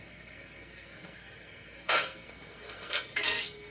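5.56 brass cartridge cases clinking against metal with a bright ring, once about two seconds in and twice more just after three seconds, over the faint steady hiss of a propane torch flame.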